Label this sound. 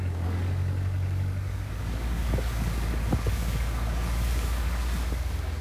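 boat engine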